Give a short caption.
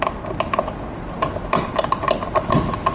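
Small screwdriver working the screws of a green pluggable screw-terminal block, tightening the power wires in: irregular light clicks and taps.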